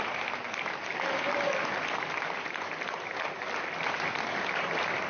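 Audience applauding: a dense, steady clatter of many hands clapping, with a short voice call from the crowd about a second in.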